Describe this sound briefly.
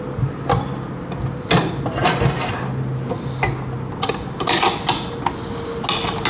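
Wire grill basket clicking and clinking as its lid is closed over a whole fish and the handles are gripped: sharp, irregular metal clicks.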